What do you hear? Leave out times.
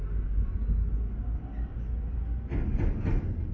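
Busy city-street ambience.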